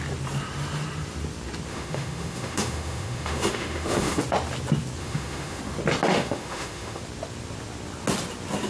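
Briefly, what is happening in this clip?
A cardboard box sealed with double packing tape being cut and pulled open by hand: scattered short scrapes, rips and knocks of tape and cardboard.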